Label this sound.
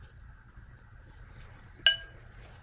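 clink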